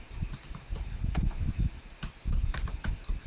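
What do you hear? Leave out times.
Irregular light clicks and dull low knocks, typical of keys being pressed on a computer keyboard.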